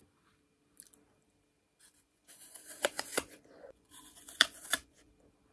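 Crisp crunching of raw apple being bitten and chewed, in two bouts about two and a half and four and a half seconds in, each with a few sharp cracks.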